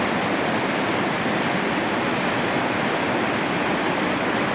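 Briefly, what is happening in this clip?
Floodwater pouring over a river weir and through churning rapids: a steady, even rush of whitewater.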